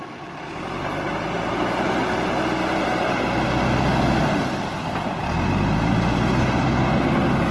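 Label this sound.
backhoe loader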